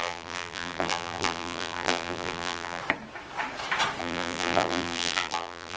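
Classroom desk clatter: pencils, rulers and other small objects knocking and scraping on desktops and paper in irregular clicks. The noise dips briefly near the end.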